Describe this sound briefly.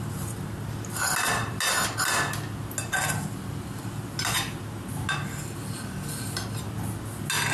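A knife blade scraping and clicking against a plate while cutting set jelly into pieces: a series of short strokes at irregular intervals.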